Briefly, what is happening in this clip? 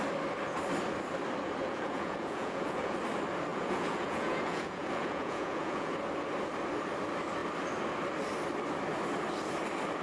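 Moscow Metro 81-717/714 "Nomernoy" train heard from inside the car, running at speed through a tunnel: loud, steady wheel and traction-motor noise with scattered clicks from the rails.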